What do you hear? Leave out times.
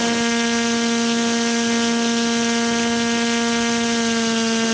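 Motor and propeller of a model paramotor running at a constant speed, heard as a steady, even-pitched hum with a stack of overtones over faint wind.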